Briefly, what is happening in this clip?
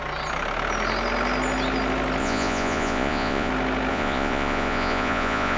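Tractor engine running steadily.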